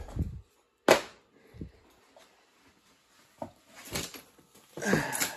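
Footsteps and the knocks of handled gear: a few separate knocks and thumps, the sharpest about half a second in and a tighter cluster of them near the end.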